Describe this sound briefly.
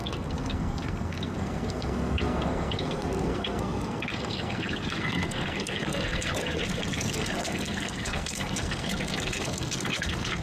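Egg frying in hot oil in a wok.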